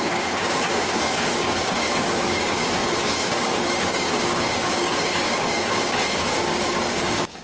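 Motorized treadmill running with a large dog walking on the belt: a steady motor hum and belt hiss with rapid, even ticking. It cuts off suddenly near the end.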